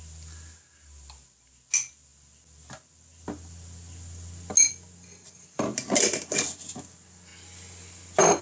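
A silver spoon clinking against a glass honey jar and a glass bowl while honey is scooped. There are two sharp ringing clinks, a quick run of knocks and scrapes a little past halfway, and one loud knock near the end, over a low steady hum.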